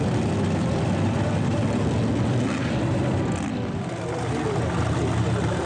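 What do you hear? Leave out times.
Mega trucks' big engines running loud and revving on a dirt track.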